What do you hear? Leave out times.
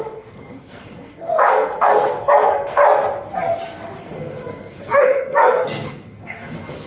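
A dog barking in short, sharp barks mixed with higher yips and whines.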